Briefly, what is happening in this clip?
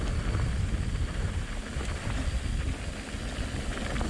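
Wind buffeting the mountain biker's camera microphone with a steady low rumble, over knobby tyres rolling on a dirt trail and scattered clicks and rattles from the bike.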